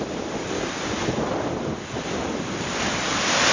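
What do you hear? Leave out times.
Sea waves breaking against a harbour pier wall and washing along it as foam, over heavy wind buffeting the microphone.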